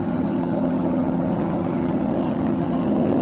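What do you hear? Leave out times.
Mercury Verado four-stroke outboard running at speed, its engine note shifting up and down in pitch as the boat passes and turns.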